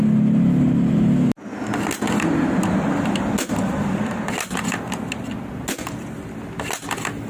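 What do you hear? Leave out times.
Spring-powered plastic airsoft M4 replica being cocked and fired again and again: sharp plastic clicks and snaps at irregular intervals, with a steady low hum underneath.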